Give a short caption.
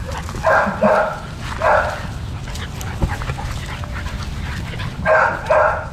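American Bully puppy barking in short, high yips, about nine in all, singly or in quick pairs.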